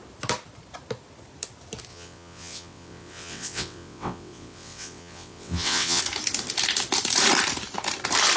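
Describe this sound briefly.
Foil wrapper of a Panini Prizm basketball retail pack crinkling and tearing as it is ripped open by hand. A few light taps and ticks come first.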